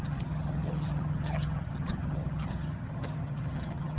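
Footsteps of a person and a dog on a dirt-and-gravel path, as short irregular clicks over a steady low rumble. A couple of short gliding calls come about halfway through.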